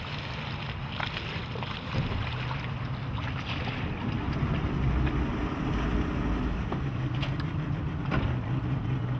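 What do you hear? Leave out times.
Yamaha 150 HP V6 outboard engine running steadily as the boat moves slowly through the water, a low even hum with wind across the microphone.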